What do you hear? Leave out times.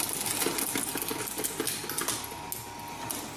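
Twin-shaft shredder running with a steady whine while its cutter blades crunch a toy car to pieces, in a rapid, uneven series of sharp cracks and snaps.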